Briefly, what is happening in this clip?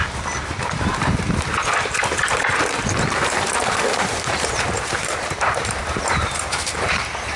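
Hoofbeats of a Percheron–Appaloosa cross horse moving under a rider on sand footing, coming in clusters of soft knocks.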